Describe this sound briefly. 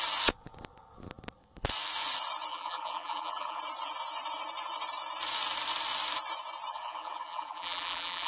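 Homemade machine for working the valve seat of a Bosch common-rail injector running, its tool striking the seat at a fast rate in a dense mechanical rattle.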